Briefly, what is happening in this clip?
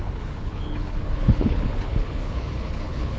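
Street traffic and wind on the microphone of a bicycle-mounted camera while riding.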